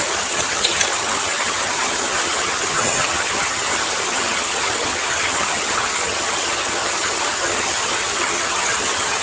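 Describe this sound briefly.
Shallow stream running over stones.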